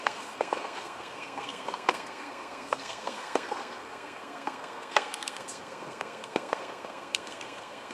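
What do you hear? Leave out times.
Tennis balls struck by rackets in a rally.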